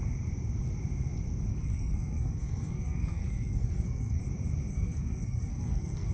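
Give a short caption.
A chorus of night insects, with steady high drones and a quick, evenly repeating high pulse, over a louder continuous low rumble.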